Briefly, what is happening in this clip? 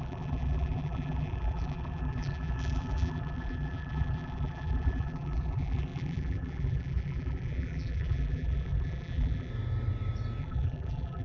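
Diesel freight locomotive idling at the head of a standing train of tank wagons: a steady low engine hum with several steady whining tones over it and occasional short clicks.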